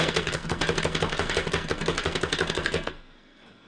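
Manual food chopper mincing fresh ginger, pressed down by hand: a loud, fast run of sharp clacks lasting about three seconds, then stopping.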